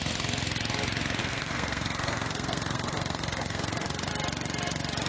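Engine-driven portable rice thresher running steadily with a fast, even rattle as rice stalks are fed into it.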